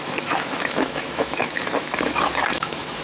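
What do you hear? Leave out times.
Close-miked eating sounds: a person biting and chewing, with dense sharp crackling clicks throughout.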